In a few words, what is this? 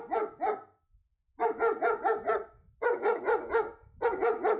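dog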